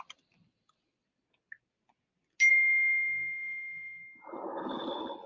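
A single clear ding, struck sharply about halfway through and fading away over about two seconds. A short muffled noisy burst with a faint higher tone follows near the end, and a few faint clicks come at the start.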